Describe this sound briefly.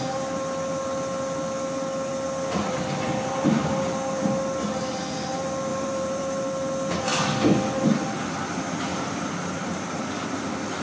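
Mori Seiki SL-65 CNC lathe running under power.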